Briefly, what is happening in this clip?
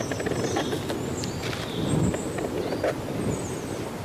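Small woodland birds chirping with many short, high calls over a soft background hiss, with a few faint clicks.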